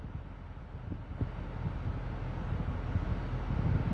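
Low, uneven rumble inside a car cabin, growing slowly louder over the few seconds.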